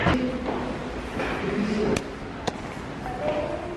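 Two sharp clicks about half a second apart, a little after two seconds in, over faint voices.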